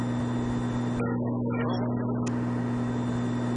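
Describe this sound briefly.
Piper Mirage's turbocharged six-cylinder piston engine and propeller droning steadily in cruise-climb, heard inside the cabin as an even, unchanging low hum.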